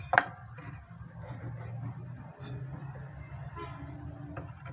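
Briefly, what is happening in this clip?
Blocks of wood handled and knocked against the metal table and fence of a miter saw: a few sharp clacks.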